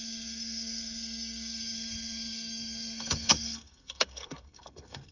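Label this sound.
car stereo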